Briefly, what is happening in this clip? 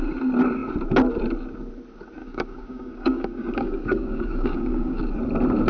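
Riding noise of a bicycle in motion: a steady hum and rumble of tyres on the road.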